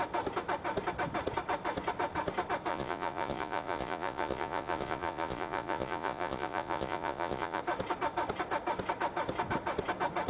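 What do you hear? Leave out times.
Peugeot saloon's diesel engine idling steadily with an even, rapid clatter just after a cold start, its exhaust blowing smoke.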